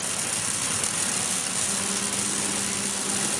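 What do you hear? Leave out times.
Gas metal arc (MIG) welding arc of an automatic pipe-welding bug, fed by an EWM Phoenix coldArc power source, laying the open root pass on a steel pipe. It makes a steady hiss with a faint hum underneath.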